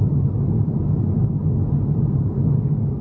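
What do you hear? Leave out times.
Airbus A350 cabin noise heard from a window seat by the wing: the steady low rumble of the Rolls-Royce Trent XWB engines and airflow.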